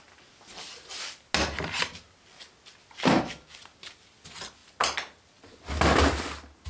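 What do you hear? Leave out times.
A bar clamp and a cut 2x4 being handled on a wooden workbench.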